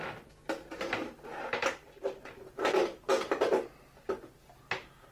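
Handling noises as a windscreen wiper wheelbox is slid onto the rack cable and fitted to the end of its tube: a string of small metal clicks, taps and scrapes against the metal panel, loudest about two and a half seconds in.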